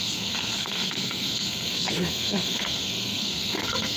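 Steady chorus of insects, a continuous high hiss, with scattered small clicks and a brief high call near the end.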